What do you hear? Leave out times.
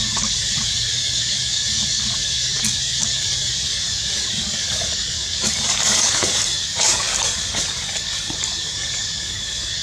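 A steady, high-pitched insect chorus.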